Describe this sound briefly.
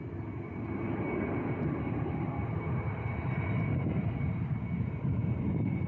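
Jet engines of a Vistara Airbus A320neo-family airliner on landing approach, growing steadily louder as it comes closer.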